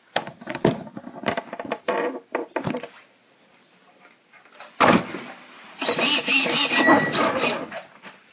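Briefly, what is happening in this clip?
Electric motor of a Traxxas radio-controlled model running in bursts and revving up.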